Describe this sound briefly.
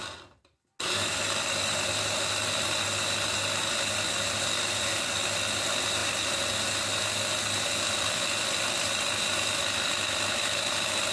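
Electric mini chopper's motor running steadily, pureeing apples with water.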